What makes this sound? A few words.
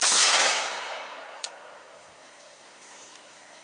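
rifle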